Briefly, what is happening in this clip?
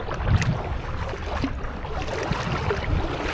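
Water splashing and lapping around a kayak as it is paddled, in uneven swells, with wind noise on the microphone.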